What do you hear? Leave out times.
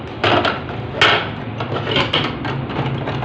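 Plastic paper input tray of an HP Neverstop Laser MFP 1200w being fitted into the printer: about seven or eight sharp plastic clicks and knocks as it is pushed and snapped into place.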